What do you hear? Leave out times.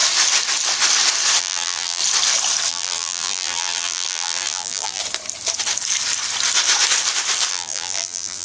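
Cold tap running onto lead airgun pellets in a plastic sieve, rinsing the detergent off them: a steady splash of water with many small ticks as it hits the pellets and the plastic.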